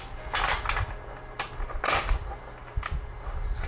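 A deck of tarot cards being shuffled by hand: irregular clicks and slaps of the cards against each other, the sharpest about two seconds in.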